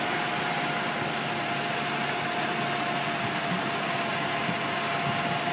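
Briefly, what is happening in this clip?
Heavy diesel engine running steadily, with a held whine over the engine noise.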